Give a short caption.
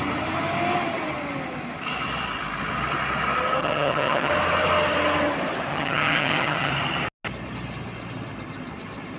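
Diesel engine of a Hyundai 215L crawler excavator running under load.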